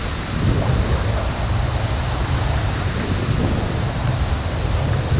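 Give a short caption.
Wind buffeting the camera microphone: a steady, fluttering low rumble under a broad rushing hiss.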